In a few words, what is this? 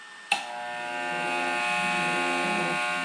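hair clippers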